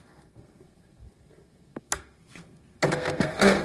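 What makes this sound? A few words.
receipt printer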